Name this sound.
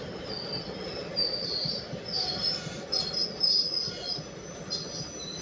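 train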